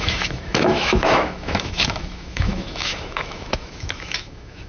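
A wooden board being handled on a wooden workbench: a string of separate knocks and taps of wood on wood, the loudest about a second in.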